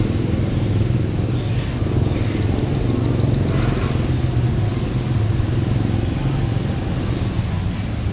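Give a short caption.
Steady low rumble of distant road traffic.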